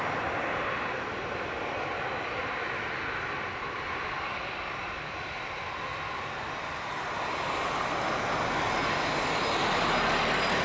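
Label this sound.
jet engine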